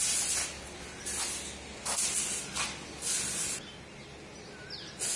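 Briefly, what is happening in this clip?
Electric arc welding on steel.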